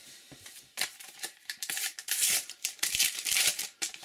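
Panini FIFA 365 sticker packet being torn open by hand, its wrapper crinkling and tearing in a run of sharp crackles that starts about a second in and lasts about three seconds.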